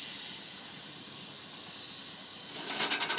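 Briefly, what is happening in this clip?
Bucyrus-Erie 50-B steam shovel hissing steam as it works.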